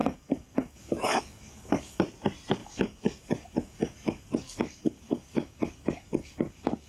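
Large kitchen knife rapidly mincing garlic on a wooden chopping board: sharp, even knocks at about four a second, with a short break about a second in.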